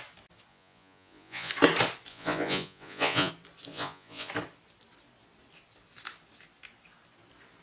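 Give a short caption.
Clear glitter slime with flower confetti being squeezed and kneaded by hand, squelching and crackling in bursts.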